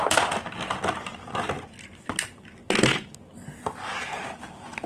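Plastic packaging tray and cardboard box rustling and scraping as they are handled, with a sharper knock about three seconds in.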